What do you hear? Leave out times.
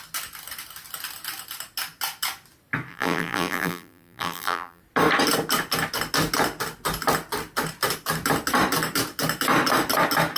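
Wire whisk beating egg white and oil in a small bowl.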